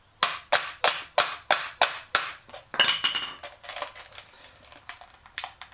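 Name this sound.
hammer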